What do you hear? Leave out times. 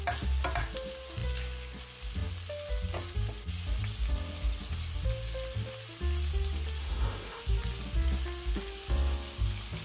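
Raw shrimp sizzling in a hot nonstick frying pan as a wooden spatula stirs them, with frequent sharp clicks and taps of spatula and shrimp against the pan over a steady sizzle.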